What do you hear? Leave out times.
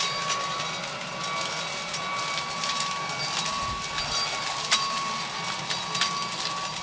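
Corded electric leaf blower running steadily at full speed with a high whine, over a rush of air and scattered sharp clicks of debris striking it.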